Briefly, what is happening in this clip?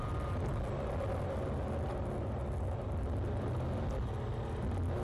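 Steady engine and road noise heard from inside a car cruising at town speed.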